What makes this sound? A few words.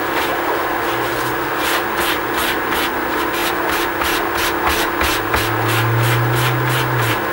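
dauber scrubbing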